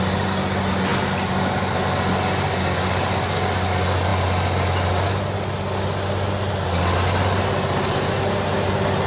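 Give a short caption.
Crawler bulldozer's diesel engine running hard while clearing brush, steady and loud.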